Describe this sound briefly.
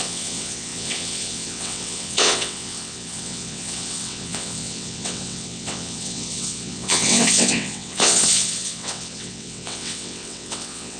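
A methi paratha frying in oil on a tawa (flat griddle), giving a light steady sizzle as it is roasted crisp. A metal spatula scrapes and presses on the griddle.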